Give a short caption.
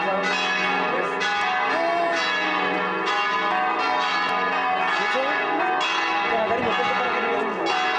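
Church bells ringing in a long, continuous peal.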